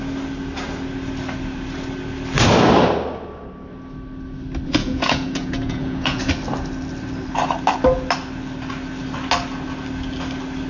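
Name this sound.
rifle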